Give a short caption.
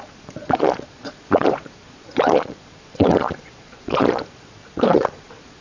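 A person gulping tomato juice from a glass mug, picked up close.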